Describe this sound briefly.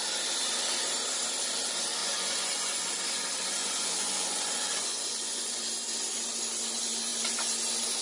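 Wood-Mizer LT15 band sawmill running on its electric motor: a steady hiss and hum from the motor and blade.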